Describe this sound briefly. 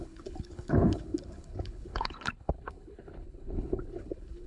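Muffled underwater sound from a camera carried by a swimming spearfisher: a steady low water rush, with irregular knocks and taps scattered throughout.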